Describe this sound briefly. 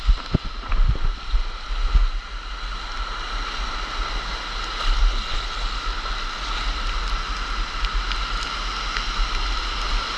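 Wind and shallow surf on a handheld or board-mounted action camera's microphone.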